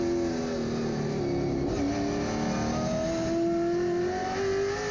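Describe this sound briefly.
Late model stock car's V8 engine at racing speed, heard from inside the cockpit.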